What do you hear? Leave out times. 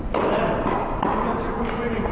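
Tennis ball being struck and bouncing on an indoor court: a handful of sharp pops and knocks.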